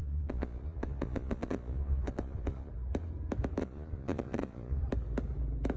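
Aerial fireworks shells bursting overhead in rapid, irregular clusters of sharp bangs and crackles, over a steady low rumble.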